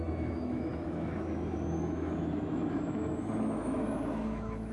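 Model jet turbine engine of an RC jet in flight: a thin high whine that climbs steadily in pitch, peaks near the end and then drops away quickly, over a broad rumble.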